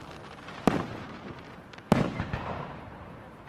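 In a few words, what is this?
fireworks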